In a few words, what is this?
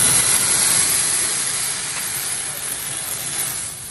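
flambé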